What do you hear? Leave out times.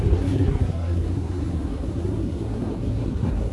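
2009 Mercedes GL450's V8 engine idling, heard at the rear of the vehicle as a steady low rumble. The idle is smooth, a sign of an engine in good order.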